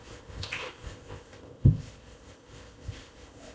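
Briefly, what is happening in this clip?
Dough being worked on a wooden kitchen table: soft rubbing with about ten sharp, irregular knocks.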